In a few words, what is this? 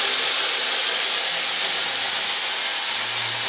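belt grinder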